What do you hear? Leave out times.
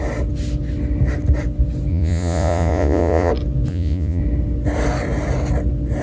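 Sharpie marker drawn across paper in a series of short tracing strokes of varying length, a faint scratchy rubbing.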